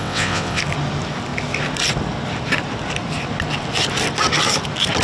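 A dull knife cutting and scraping through a mutton snapper while filleting it: irregular short scrapes and crunches, busier in the second half, with one sharp loud click about five seconds in.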